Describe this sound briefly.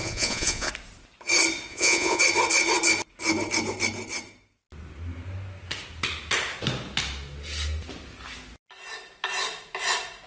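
Beech axe handle being smoothed by hand.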